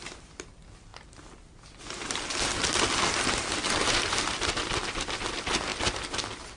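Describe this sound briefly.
Newspaper pages being handled and turned: the paper rustles and crinkles in bursts.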